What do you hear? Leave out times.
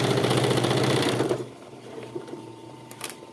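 Puritan three-needle industrial sewing machine.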